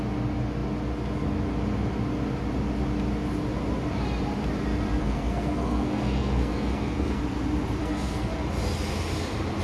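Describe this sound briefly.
MTR M-Train metro car.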